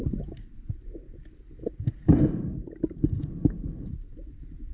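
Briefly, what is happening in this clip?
Muffled underwater knocks and thumps, recorded through a camera's waterproof housing, as a spearfisher handles a speared fish and the spear line.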